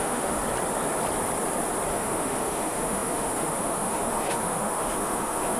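Steady rush of flowing river water, with a continuous high-pitched insect buzz over it.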